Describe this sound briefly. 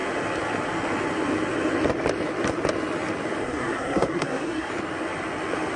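A simple robot vacuum cleaner running, heard up close: a steady whir of its motor and brushes. Now and then there is a sharp knock as its bumper runs into furniture, the way a bump-sensing robot finds its way by feel.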